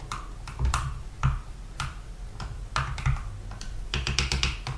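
A plastic biro stirring electrolyte in a plastic jug, knocking and clicking against the jug in an irregular run of light clicks, with a quick flurry about four seconds in: the electrolyte being agitated during zinc electroplating.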